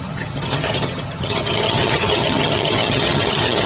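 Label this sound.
sewing machine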